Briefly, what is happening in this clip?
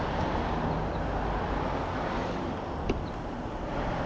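Steady rushing of wind and road noise while riding along a road.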